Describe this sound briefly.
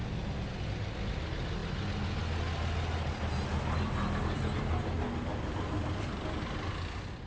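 A motor vehicle's engine running with road noise.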